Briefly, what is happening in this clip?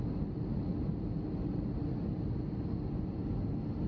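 Steady cabin noise inside an Airbus A320-214 descending on approach: an even rumble of airflow and its CFM56-5B turbofan engines, with a faint steady high whine above it.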